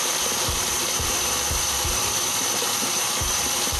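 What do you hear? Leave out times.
KitchenAid Artisan tilt-head stand mixer running, its beater working eggs into a thick cream cheese batter in the metal bowl.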